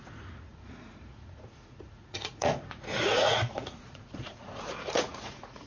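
Fiskars paper trimmer cutting a sheet of pattern paper: a couple of sharp clicks as the blade carriage is set, then a short rasp as the blade is slid along the rail through the paper, and one more click about four and a half seconds in.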